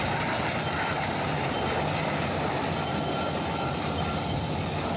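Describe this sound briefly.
A whole banana tree being dragged by an elephant over a paved path: a continuous scraping and rustling of trunk and leaves on the ground.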